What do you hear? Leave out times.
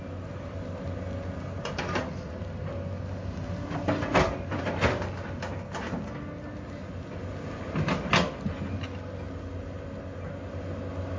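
Caterpillar 320D L long-reach excavator working: its diesel engine runs with a steady hum while the hydraulics move the arm and bucket through soil.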